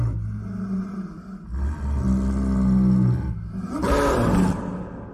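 Big cat growling: two long, deep drawn-out growls, then a harsher, rasping snarl about four seconds in that fades away.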